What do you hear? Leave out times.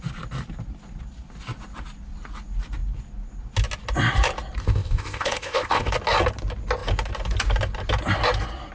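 A thin dash cam cable being pushed by hand into the gap between the car's headliner and windshield trim.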